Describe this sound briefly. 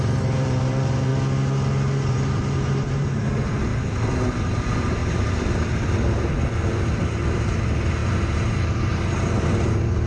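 Snowmobile engine running under way.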